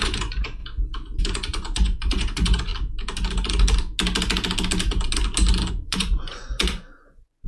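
Typing on a computer keyboard in quick runs of keystrokes while filling in form fields, ending in a few separate key or mouse clicks. A short dull low thump follows near the end.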